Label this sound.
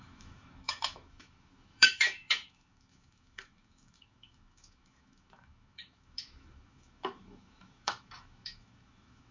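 wok spatula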